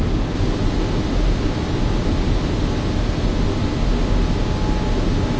Recorded using two RODE NT1-As, spaced out by about half a meter, pointing at opposite windows.